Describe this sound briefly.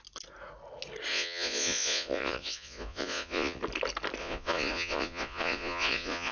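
Close-miked chewing of rosé jjimdak, braised chicken and glass noodles in a creamy sauce: a steady run of wet, clicky mouth sounds.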